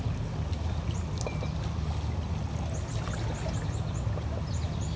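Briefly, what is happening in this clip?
Lake water splashing and trickling around a person wading waist-deep.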